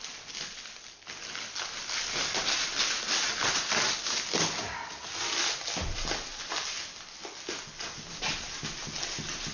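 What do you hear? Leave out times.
Thin plastic luggage wrap crinkling, rustling and tearing as it is cut with a knife and pulled off a backpack.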